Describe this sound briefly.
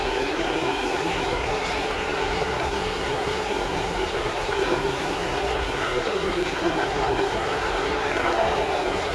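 Traction motors of a Seibu 2000 series electric train under way. After steady running, the motor whine falls in pitch over the last two-thirds as the train slows.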